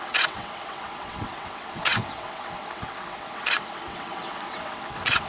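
Four sharp, brief clicks at an even pace, about one every second and a half, over a steady low background hum.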